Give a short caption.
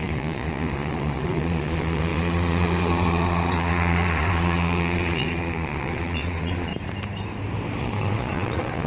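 Garbage truck's engine running and driving off.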